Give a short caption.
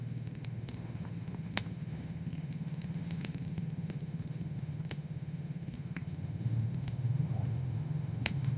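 Scattered sharp clicks and crackles over a steady low hum.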